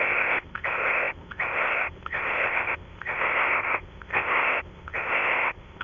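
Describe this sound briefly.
Barn owls hissing in the nest box.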